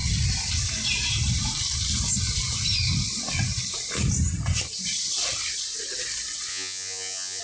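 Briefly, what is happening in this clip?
Steady rushing of a broad river flowing under a suspension footbridge.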